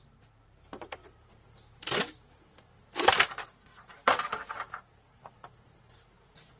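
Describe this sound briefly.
Sharp wooden knocks and chops of a tool striking bamboo poles, coming irregularly with pauses and a few quick runs, two of them longer and rasping. A faint steady high whine sits underneath.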